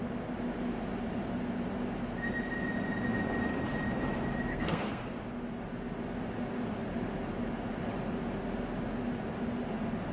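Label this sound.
light rail train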